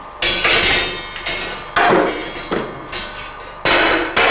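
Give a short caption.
A cooper's hammer striking metal hoops and tools while setting up a wooden herring barrel.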